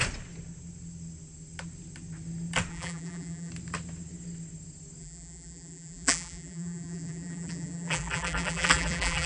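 A vehicle engine runs low and steady as it pulls on a chain hooked to a house wall. Over it come a few sharp cracks, the loudest about six seconds in, and a rush of noise in the last two seconds.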